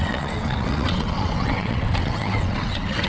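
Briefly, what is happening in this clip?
Electric RC short-course trucks (Traxxas 2WD Slash VXL, brushless) running laps on a dirt track.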